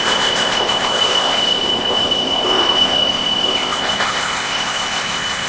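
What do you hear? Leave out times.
High-velocity pet force dryer running steadily: a constant high motor whine over a rush of blown air. The air noise swells and fades as the nozzle is moved over the coat.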